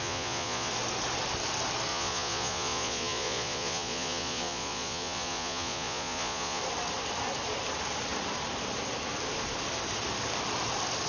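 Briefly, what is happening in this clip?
Standard gauge tinplate model train, a scratch-built McKeen motor car with its trailer car, running steadily on three-rail steel track, the wheels and electric motor giving a continuous rolling hiss.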